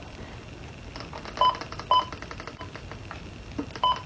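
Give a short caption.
NOAA weather radio giving short key-press beeps as its buttons are pressed while it is being set: four separate beeps, with faint button clicks between them.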